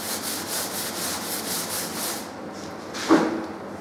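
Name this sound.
scrubbing brush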